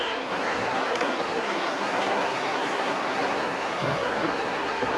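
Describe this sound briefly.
Steady rushing of flowing river water, with occasional low wind buffets on the microphone.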